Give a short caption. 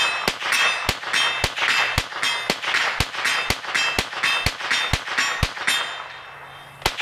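ATI GSG-16 semi-automatic .22 LR rifle firing a magazine.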